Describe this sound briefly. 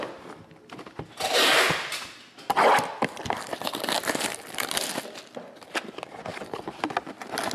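Foil-wrapped Panini Contenders Draft trading card packs crinkling and rustling as stacks are lifted and set down, with the cardboard display box being handled and tapped. Irregular clicks and rustles.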